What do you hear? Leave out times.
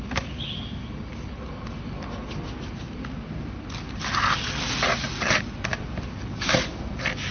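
Hands rustling and crinkling a plastic bag while scooping dry pig-feed bran and squeezing it into bait dough. There is one small click early on.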